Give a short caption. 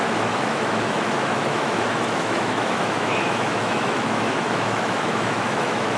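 Steady, even noise inside a JR East E233-series commuter train car, with a faint low hum.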